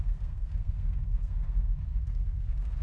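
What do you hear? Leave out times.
A steady, deep rumble with nothing above it but a faint hiss.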